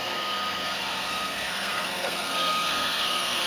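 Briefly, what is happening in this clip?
Roomba robot vacuum running on carpet, a steady whirring hum of its motors and brushes.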